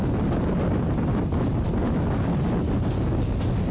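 Heavy wind buffeting a microphone held out of a moving passenger train, over the steady running rumble of the coaches on the track.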